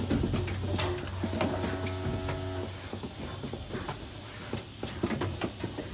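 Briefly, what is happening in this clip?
Suction catheter assembly machine running.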